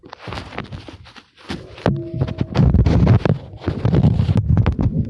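Handling noise from a phone microphone rubbing against clothing and skin as the phone is moved and set down on wooden boards: rustling and scraping with a run of knocks, and a dense low rumble from about one and a half seconds in.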